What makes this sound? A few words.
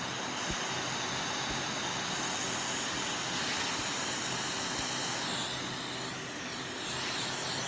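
medical laser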